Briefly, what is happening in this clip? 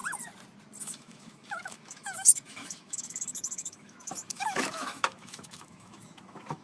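Budgerigars and cockatiels in a wire cage giving short, scattered squawks and chirps as they are caught by hand, with sharp clicks and rattles from the wire cage.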